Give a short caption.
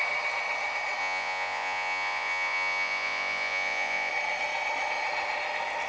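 Model freight train running past on the track: steady rattle and hiss of the locomotive and cars rolling along the rails, with a steady high-pitched whine.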